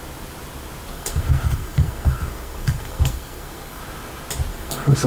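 Computer mouse and keyboard clicks, single clicks spaced a second or so apart, then a quick run of clicks near the end.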